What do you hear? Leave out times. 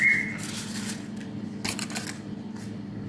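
Paper cupcake liners rustling as they are set down on the table, over a steady low hum.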